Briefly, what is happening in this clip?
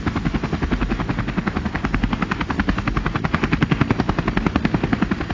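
Helicopter rotor beating steadily and rapidly, heard from on board the helicopter.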